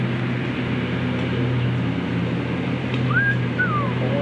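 A steady low hum, with a single whistled call about three seconds in that rises, holds briefly, then slides down in pitch.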